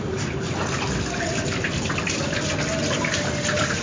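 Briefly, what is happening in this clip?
Water splashing and trickling on a wet stone floor as a husky steps and jumps about in the puddle.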